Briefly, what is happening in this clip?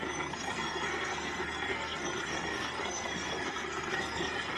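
Borewell drilling rig running steadily, with compressed air blasting rock cuttings and spray up out of the bore around the drill pipe: a loud, unbroken mechanical noise with hiss and the rattle of flying grit.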